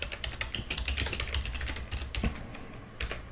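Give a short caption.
Typing on a computer keyboard: a quick run of keystrokes entering a password.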